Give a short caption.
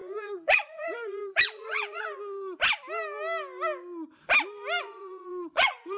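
A small shaggy dog and a man howling together, with long held, wavering howls.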